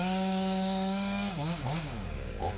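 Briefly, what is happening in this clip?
Two-stroke Stihl chainsaw running at high revs, cutting through a log, its engine pitch dropping and climbing back again and again throughout.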